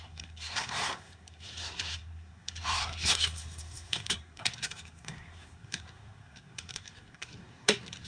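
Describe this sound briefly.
Small magnetic balls clicking together and scraping as they are snapped into place and pushed around by hand: irregular ticks and short rubs.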